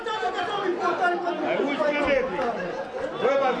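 Several people talking over one another in loose chatter.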